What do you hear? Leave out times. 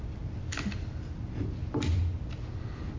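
Cordless hot glue gun being worked along a joint.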